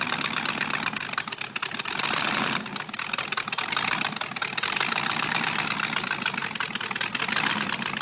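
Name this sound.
dragster engine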